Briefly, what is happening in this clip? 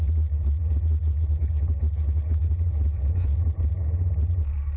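Loud low rumble of bicycle tyre rolling noise and road vibration carried through a handlebar-mounted camera, strong even with a rubber sleeve on the mount.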